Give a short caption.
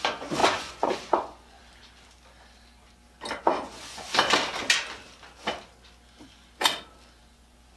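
Metal clamp being set in place on a workbench top: scattered metallic clinks, knocks and scrapes.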